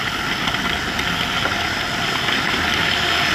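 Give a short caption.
OO-gauge model train running through a track helix, heard from a camera car riding on it: a steady rolling rumble of wheels on rail with motor whine.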